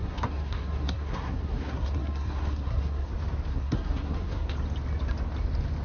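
Hands washing yam and sweet potato in a pot of water: scattered small splashes and sloshing, over a steady low rumble.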